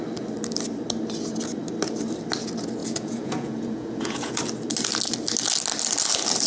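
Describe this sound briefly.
Foil wrapper of a hockey card pack being torn open and crinkled.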